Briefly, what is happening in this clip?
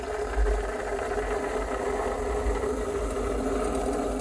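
Belgian balancing siphon coffee maker bubbling and gurgling steadily as boiling water and steam are forced from the heated boiler through the siphon tube into the glass chamber of coffee grounds.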